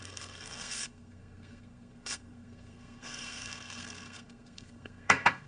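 DeoxIT contact cleaner sprayed from an aerosol can into a rotary wafer switch: two short hisses of about a second each, with a click between them. A few sharp clicks come near the end.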